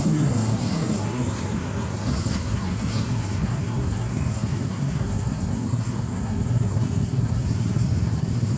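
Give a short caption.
Forest ambience: a steady, high-pitched insect drone over a low rumble, with a few faint short chirps.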